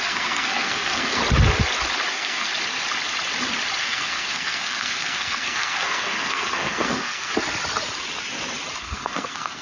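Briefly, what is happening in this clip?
Creek water running with a steady trickling rush.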